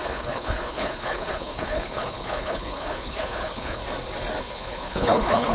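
1/6-scale RC crawler (FMS Suzuki Jimny LJ1) driving slowly over a gravel dirt trail: electric motor and geared drivetrain whirring, with tyres rolling over small stones. About five seconds in it gets louder and a steady whine comes in.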